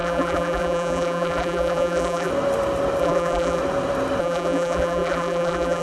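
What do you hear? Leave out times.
A steady machine hum with one constant pitch over a faint, even background hiss, unchanging throughout.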